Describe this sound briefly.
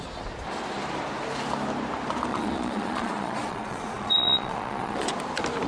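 Car being refuelled at a gasoline pump: clicks and knocks as the fuel cap is opened and the nozzle goes into the filler neck, over a steady rushing background.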